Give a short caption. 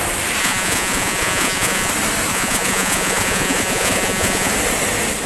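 Steady hiss of a robotic compressed-air spray gun atomising ceramic glaze into a toilet bowl.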